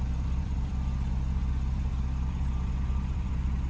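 A 2017 Porsche 911 Carrera S (991.2) twin-turbo 3.0-litre flat-six idling steadily with the sport exhaust switched on, heard from inside the cabin as a low, even hum.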